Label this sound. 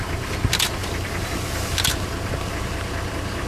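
camera shutter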